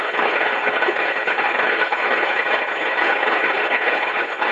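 1940 Philco 40-180 tube console radio giving a steady hiss of static through its speaker while tuned between stations on the shortwave police band (1.5 to 3.5 MHz).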